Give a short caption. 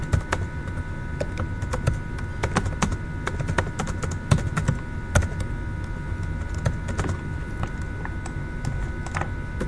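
Typing on a computer keyboard: a quiet, irregular run of key clicks. A faint steady whine runs underneath.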